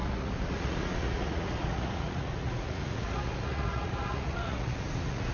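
Busy city road traffic, mostly motorbikes with some cars passing, as a steady low rumble. A faint whine rises over it briefly about three and a half seconds in.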